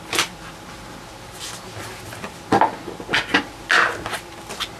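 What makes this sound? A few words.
plastic packaging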